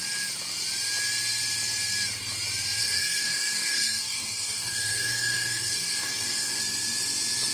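Cotton candy machine's electric motor spinning its spindle on a heat-resistant bearing: a steady high whine over a hiss, its pitch sagging briefly three times. It is still a little noisy because the machine is new and not yet run in.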